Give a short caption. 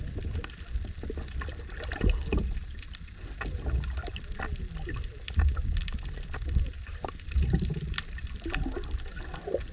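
Underwater sound picked up by a submerged camera: a muffled low rumble of moving water with scattered sharp clicks throughout.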